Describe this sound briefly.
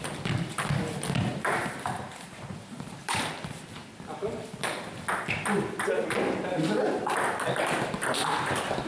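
Table tennis ball clicking off the bats and the table in quick rallies.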